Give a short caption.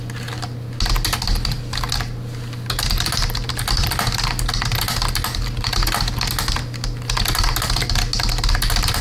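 Typing on a slim, low-profile computer keyboard.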